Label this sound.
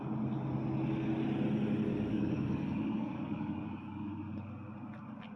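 car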